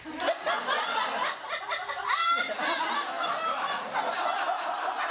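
Audience laughing, with a woman's voice heard over the laughter.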